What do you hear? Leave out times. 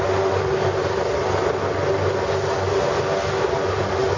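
AugustaWestland AW139 helicopter running on the ground, its twin Pratt & Whitney PT6C turboshaft engines turning the main and tail rotors at a steady speed before liftoff. A constant turbine whine sits over the rotor noise.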